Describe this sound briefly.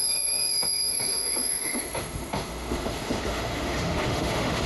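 Sleeper train hauled by DE10 diesel-hydraulic locomotives passing close by as it runs into a station. The locomotives' engine rumble comes first.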